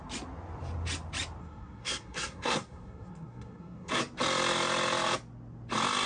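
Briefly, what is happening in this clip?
Cordless drill driving screws into a wooden ramp in short bursts.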